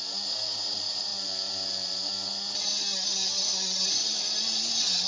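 Small cordless power tool motor running steadily with a high whine and hiss, the noise getting louder and harsher about three seconds in as the tool works on a cable.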